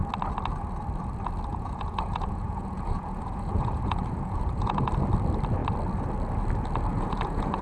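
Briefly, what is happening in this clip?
A city bicycle rattling and clicking as it is ridden over paving, picked up by a camera clamped to its handlebar.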